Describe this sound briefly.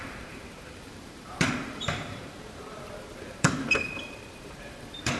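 Volleyball being passed and hit back and forth.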